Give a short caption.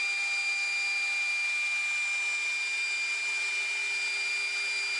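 A high-speed machine motor running steadily: a loud, even high-pitched whine over a continuous hiss, with no change in speed.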